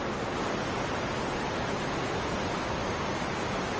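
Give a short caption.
Steady rushing noise with no distinct events.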